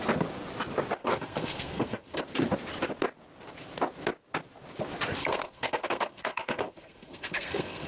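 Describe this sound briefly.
Soft-faced mallet tapping a cherry board onto its domino tenons: a run of irregular sharp knocks of wood being struck, with a few quick flurries of taps.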